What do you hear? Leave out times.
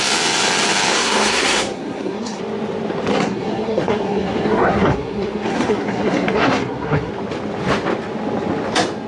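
Repeated metallic clicks and clanks of locking-pliers clamps being fitted and snapped shut on a steel wheel-arch repair panel.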